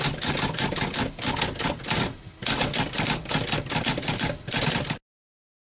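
Typewriter keys struck in a rapid clattering run, several strikes a second, with a short pause about halfway, stopping abruptly a little after four and a half seconds in.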